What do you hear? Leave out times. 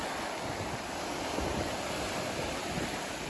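Small ocean waves breaking and washing up a pebble shore, with wind rumbling on the microphone.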